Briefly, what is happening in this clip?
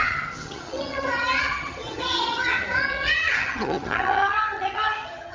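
Speech only: a woman and a young child talking in Vietnamese.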